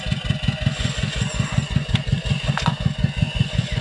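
Small engine running steadily with an even, low thudding beat of about eight beats a second, with a couple of sharp clicks over it.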